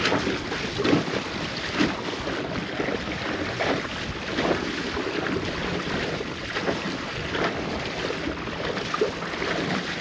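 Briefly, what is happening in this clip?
Water splashing and rushing along the hull of a small sailboat moving through choppy water, with wind buffeting the microphone.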